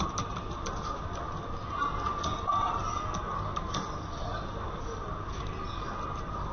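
Computer keyboard keys being typed in irregular clicks, with one sharper, louder click about two and a half seconds in, over a steady high-pitched hum.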